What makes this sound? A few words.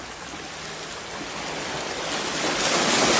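wind and water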